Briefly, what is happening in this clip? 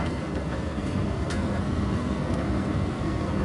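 Indesit IDC8T3 condenser tumble dryer running, its drum turning with a steady motor hum and rumble. Irregular sharp clicks and knocks come through as the clothes tumble against the drum.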